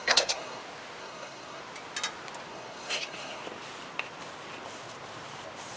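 A painter's hand tool scraping on the house trim: a handful of faint, scratchy strokes a second or so apart over a low steady hiss.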